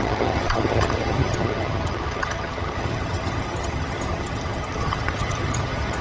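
Steady soft outdoor hiss with scattered light ticks and one sharp click about half a second in.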